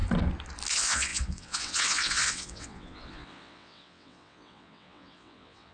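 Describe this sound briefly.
Crispy roast chicken skin crackling in about five loud crunches as it is pressed and broken by hand.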